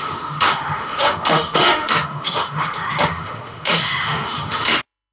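Irregular sharp clicks and taps from a small cube built of staples as it is handled and set down on a wooden tabletop, over a low steady hum. The sound cuts off abruptly about four and a half seconds in.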